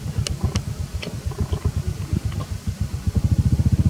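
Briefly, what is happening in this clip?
An engine running nearby.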